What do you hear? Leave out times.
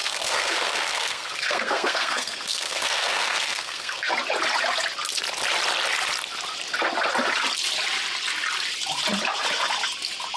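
Water splashing and sloshing in a plastic basin in uneven surges as a batch of leaf-wrapped cakes is rinsed.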